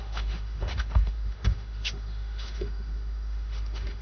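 Scattered clicks and knocks from people moving about and handling a fishing rod in a boat, the two loudest knocks about a second and one and a half seconds in, over a steady low hum.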